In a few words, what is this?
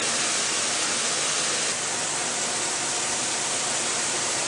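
pouring seed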